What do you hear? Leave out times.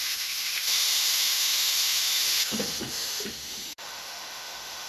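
Liquid poured into a nonstick frying pan, splashing unevenly.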